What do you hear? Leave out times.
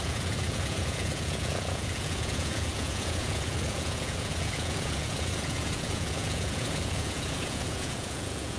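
Grumman S-2 Tracker's Wright R-1820 nine-cylinder radial piston engines running steadily on the ground, propellers turning, in a ground engine run.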